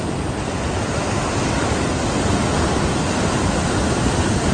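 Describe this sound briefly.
Sea waves breaking and washing over rocks.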